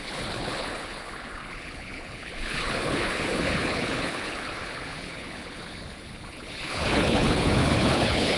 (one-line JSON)
{"title": "新社村, Fengbin Township - In a small port", "date": "2014-08-28 16:18:00", "description": "In a small port, Sound of the waves, Very hot days", "latitude": "23.66", "longitude": "121.54", "altitude": "7", "timezone": "Asia/Taipei"}